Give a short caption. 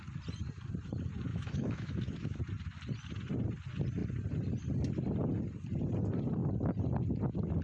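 Wind buffeting the phone microphone.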